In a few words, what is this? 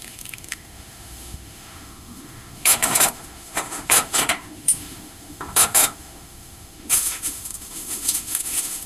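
pouring milk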